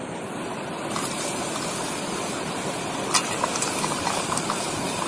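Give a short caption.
Chopped onion, tomato and green chillies sizzling in an aluminium pot over a wood fire. A metal knife, and later a wooden spoon, scrapes and clinks against the pot in short bursts of stirring. A small stream runs steadily underneath.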